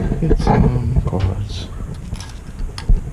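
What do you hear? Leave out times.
A man's indistinct mumbled voice among knocks and thumps of objects being handled.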